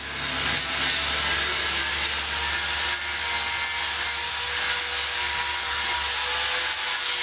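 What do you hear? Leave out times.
Dump truck's diesel engine running steadily.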